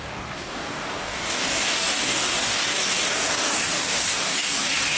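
Boeing 737-900ER's twin CFM56-7B turbofans at takeoff thrust as the airliner lifts off and climbs away: a broad jet noise that grows louder about one and a half seconds in.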